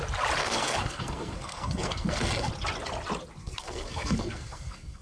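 Water splashing and rushing along a boat's hull in irregular surges, with wind buffeting the microphone.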